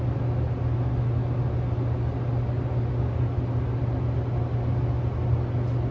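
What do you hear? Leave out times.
Steady mechanical hum of a running motor: a constant low drone under an even hiss, unchanging throughout.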